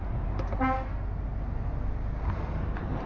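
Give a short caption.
Truck horn sounding one short toot.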